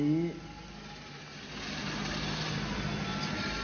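Race pickup truck engines running as the trucks roll slowly forward, the engine sound growing louder from about two seconds in.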